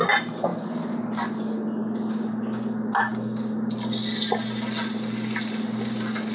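Knocks and clicks of a plate and spatula against a frying pan, loudest a sharp clack about two and a half seconds in as shrimp are tipped into the pan, then a steady sizzle of the shrimp frying in hot oil from about a second later, over a constant low hum.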